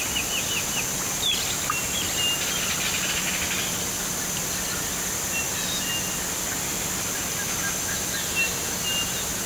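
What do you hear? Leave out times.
Outdoor river ambience: scattered short bird chirps over a steady high-pitched hiss.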